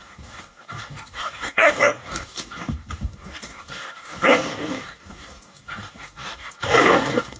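Siberian husky barking and yowling in three loud bursts, about 1.5, 4.5 and 6.5 seconds in, with softer bumps between them, in protest at an air compressor.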